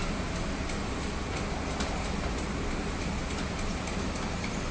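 Kuih siput dough-extruding machine running with a steady mechanical rumble and low hum, with a few faint clicks.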